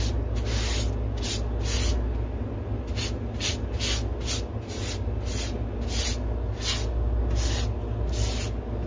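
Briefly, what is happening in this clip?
Aerosol spray paint can hissing in many short, irregular bursts, a few held a little longer, as a shelf is painted. A steady low hum runs underneath.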